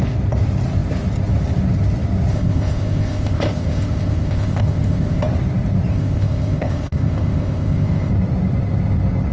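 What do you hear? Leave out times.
An omelet frying in a nonstick pan, with a plastic spatula scraping and tapping against the pan over a faint sizzle.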